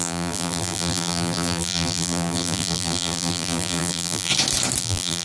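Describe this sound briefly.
Mustard seeds sizzling in hot oil, with many small crackles and pops as they start to splutter.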